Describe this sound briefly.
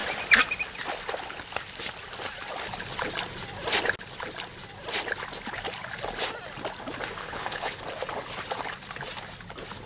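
A pack of African wild dogs and pups splashing and wading in a shallow pool, with yelping and yipping.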